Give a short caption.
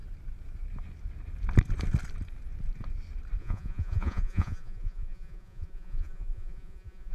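Mountain bike rolling down a rocky trail: a steady rumble of wind and vibration on the microphone.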